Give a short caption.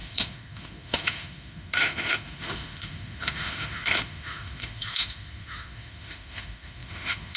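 Irregular metallic clicks, taps and light scrapes of a screwdriver and small parts against the aluminium housing of a Porsche 996 Turbo spoiler actuator as it is fitted back together by hand.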